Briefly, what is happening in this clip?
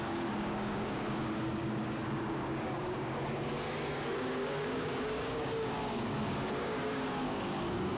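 A field of modified race cars running laps on an oval track, several engines revving up and down together.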